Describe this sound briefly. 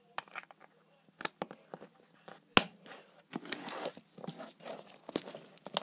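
Butter slime being poked and squeezed in a small plastic pot, making scattered sticky clicks and pops.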